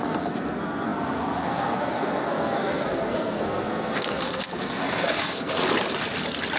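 Steady rushing background noise, then a hooked bass splashing at the surface beside the kayak from about four seconds in.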